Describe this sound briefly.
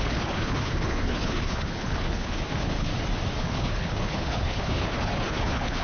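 Steady rushing roar of a large waterfall close by, an even noise with no breaks.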